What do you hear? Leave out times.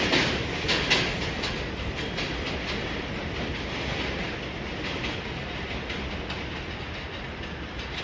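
R142 subway train passing through an elevated station.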